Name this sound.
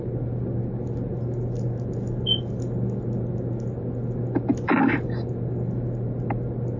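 clicks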